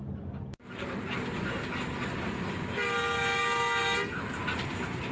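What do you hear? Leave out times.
Inside a coach bus cruising at about 107 km/h: a steady low engine drone with road roar.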